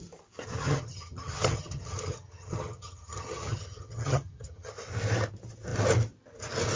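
A hand rubbing and scraping against a hollow plastic container, making a series of short rasping rustles about one a second.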